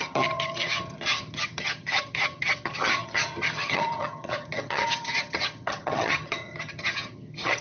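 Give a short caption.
A utensil scraping, rubbing and clinking against a cast iron skillet as oil is spread around the pan, with many quick scrapes and brief metallic rings.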